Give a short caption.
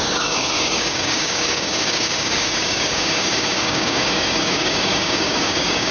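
Steady factory machinery noise: a constant hiss with a few steady hum tones under it.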